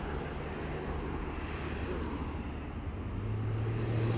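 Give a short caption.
Road traffic on a busy multi-lane road heard from a moving bicycle.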